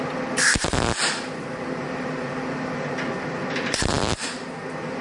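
MIG welder striking two short tack welds on a butt joint in thin fender sheet steel, each burst about half a second long, the second about three seconds after the first.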